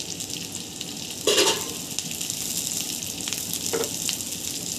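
Slivered almonds and cashews sizzling in hot ghee in a nonstick frying pan, stirred with a silicone spatula. There is one louder scrape of the spatula about one and a half seconds in, and a few light clicks near four seconds.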